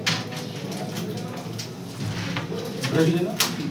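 Carrom coins clicking as they are set in the centre of the board, with a sharp click near the end.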